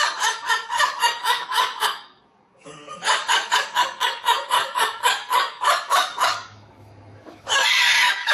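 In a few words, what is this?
macaw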